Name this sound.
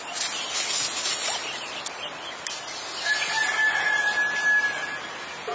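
rooster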